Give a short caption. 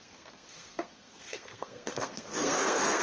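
A few light ticks and clicks of small parts being handled.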